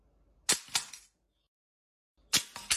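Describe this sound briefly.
Guillotine cutter blade chopping through an iPhone.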